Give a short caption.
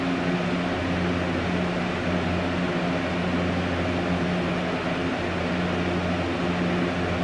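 Strong electric fan running steadily: an even rush of air over a low motor hum.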